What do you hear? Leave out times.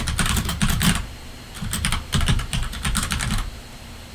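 Typing on a computer keyboard in bursts of quick keystrokes with pauses between.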